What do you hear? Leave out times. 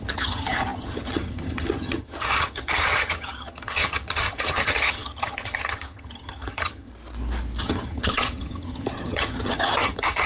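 Close-miked chewing of mouthfuls of refrozen blended ice: dense, brittle crunching and crackling.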